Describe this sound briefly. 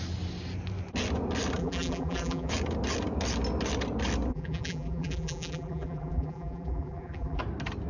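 Hand socket ratchet clicking in quick runs as bolts are wound in, fastening an aftermarket intercooler into a car's front end.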